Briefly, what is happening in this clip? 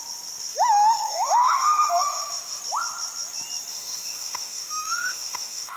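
Müller's gibbons (Bornean gibbons) calling.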